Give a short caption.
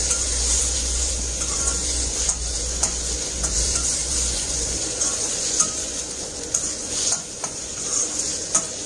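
Onion-tomato masala sizzling in oil in an iron kadai, with a steel spatula repeatedly scraping and stirring it against the pan.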